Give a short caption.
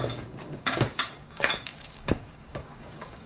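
Metal drive chain being pulled off a motorcycle's rear sprocket and gathered up.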